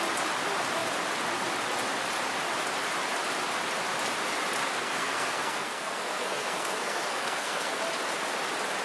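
Steady rain falling, an even hiss of many drops that holds at the same level throughout.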